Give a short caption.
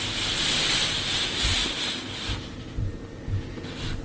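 Fabric rustling and rubbing close to the microphone.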